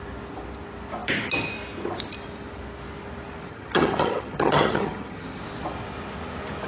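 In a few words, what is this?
handling noise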